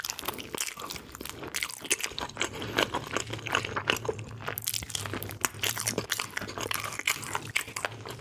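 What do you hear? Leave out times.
Close-miked eating: a person chewing and crunching spicy braised pig's feet, with dense irregular wet clicks and smacks of the mouth.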